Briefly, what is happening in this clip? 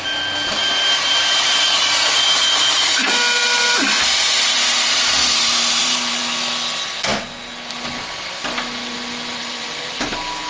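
Dremel 3D printer finishing a PLA print: stepper motors whine at steady pitches that change as the print head moves, over a steady fan hiss.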